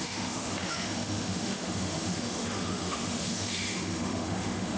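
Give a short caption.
Food sizzling on a teppanyaki griddle, a steady hiss, while metal spatulas toss and scrape vegetables across the hot plate.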